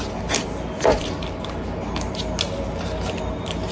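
Playing-card-sized oracle cards being handled on a table: a sharp tap about a second in, with a few softer clicks before and after.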